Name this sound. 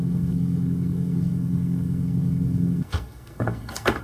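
hum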